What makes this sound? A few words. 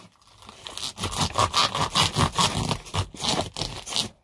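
plastic wrapper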